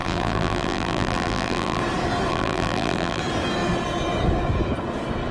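Union Pacific intermodal freight train's cars rolling past, steel wheels on rail, with high squealing tones from the wheels over the rumble. The noise eases slightly near the end as the last cars go by.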